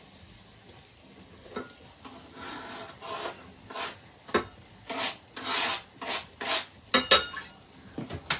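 A spatula stirring and scraping onions in the metal insert of a Breville slow cooker, in short, uneven strokes that start about two and a half seconds in, over a faint sizzle of the onions browning.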